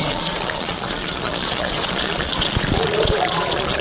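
Braising sauce bubbling and sizzling in a wide cast-iron pot over a fire, a steady crackling hiss with scattered small pops. A couple of dull knocks about three seconds in.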